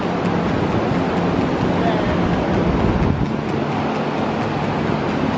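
Ocean surf breaking on the beach, a steady wash of noise, with wind rumbling on the microphone.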